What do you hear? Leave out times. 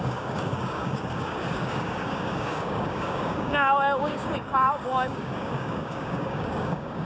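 Freight train rolling past below, a steady rushing rumble of steel wheels on the rails.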